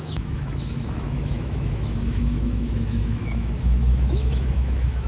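Low rumble of a vehicle engine with a steady hum, getting louder and swelling about four seconds in, over faint bird chirps.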